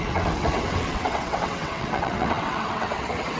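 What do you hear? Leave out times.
Kintetsu 23000-series Iseshima Liner limited express train passing along the platform.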